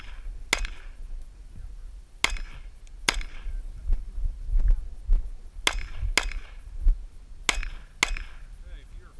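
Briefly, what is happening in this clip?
Smith & Wesson M&P pistol fired about eighteen times, mostly in quick pairs with short pauses between, each shot a sharp crack with a brief echo. A low rumble runs beneath the shots.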